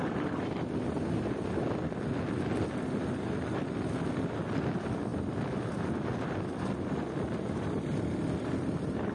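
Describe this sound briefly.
Steady wind rushing over the microphone of a moving 70cc motorcycle, with the bike's engine running underneath.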